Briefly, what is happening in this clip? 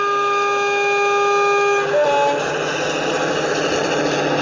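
DCC sound decoder in a Dapol Class 52 'Western' model locomotive playing the SWD recorded sound of its twin Maybach diesel engines through an EM1 speaker. The engine runs steadily and grows louder as the locomotive approaches.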